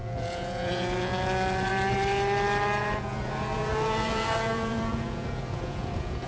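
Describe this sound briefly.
Race car engine, heard from the cockpit, accelerating hard through the gears. Its pitch climbs and drops back at several upshifts, over a steady hiss of tyres and spray on the wet track.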